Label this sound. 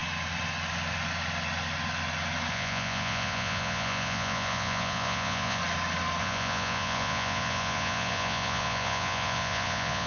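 tractor engine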